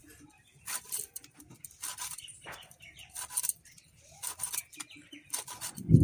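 Pieces of eel being cut and scraped against a boti, a fixed curved blade: a string of short, uneven scraping strokes. Near the end a louder, low dull thump.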